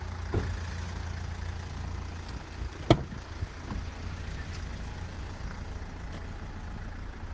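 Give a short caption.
A van door shutting with a loud bang.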